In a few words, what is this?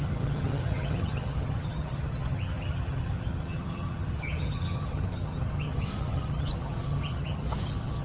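birds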